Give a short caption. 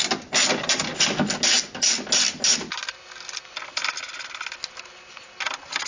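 Socket ratchet with an 11 mm socket clicking as it backs off the side mirror's mounting nuts.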